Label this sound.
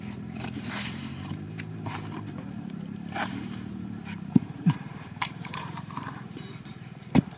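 digging bar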